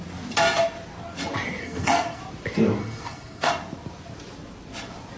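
Metal clanking: three sharp clanks about a second and a half apart, each with a short ring, and fainter knocks between them.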